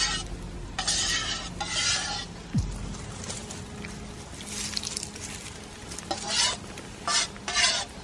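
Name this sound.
spoon and mug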